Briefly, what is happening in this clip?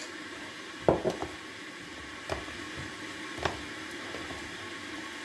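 A metal spoon scraping and stirring chopped cucumbers, tomatoes and dill dressed with sauce in a bowl, with scattered clinks and taps against the bowl and a glass jar.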